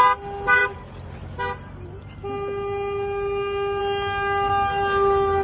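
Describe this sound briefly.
Car horns of a passing convoy honking: runs of short, quick toots and long held blasts, from several horns at different pitches.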